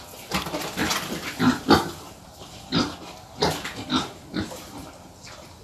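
Wild boar rooting at the pen floor, giving a string of short grunts and snuffles that die away about four and a half seconds in.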